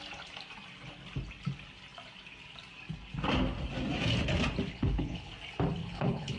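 Toilet flushing with water rushing and running, and several louder sudden sounds between about three and six seconds in.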